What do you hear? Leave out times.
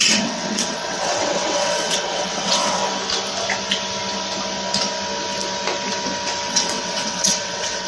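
Eating sounds: scattered short clicks and taps of plastic forks against plates, with chewing of noodles. A steady faint hum runs underneath.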